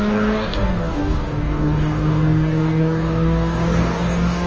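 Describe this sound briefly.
Toyota AE86's 4A-GE twin-cam four-cylinder breathing through a SACLAM exhaust, heard inside the closed cabin under full-throttle acceleration.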